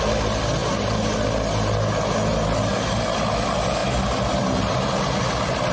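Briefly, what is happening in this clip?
Twin-turboprop floatplane, a de Havilland Canada DHC-6 Twin Otter, running its engines with propellers turning as it idles at the dock and taxis away on the water.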